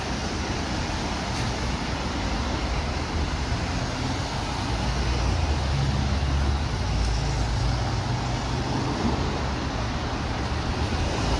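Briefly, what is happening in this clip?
Diesel engine of a turntable ladder fire engine running as the truck reverses slowly into its station bay.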